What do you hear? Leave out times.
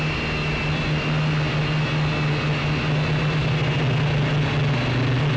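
Drone's motors and propellers running in flight, a loud steady buzzing hum heard close up through the drone's own onboard camera; the pitch wavers slightly as it manoeuvres.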